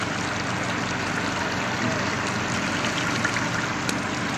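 Fish pieces cooking in a large steel pot, a steady sizzling and bubbling with a few faint pops in the second half.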